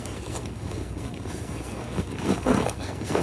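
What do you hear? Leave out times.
Zipper and fabric of a stuffed JanSport backpack being handled and zipped, with irregular rustling and knocking as things are pushed inside.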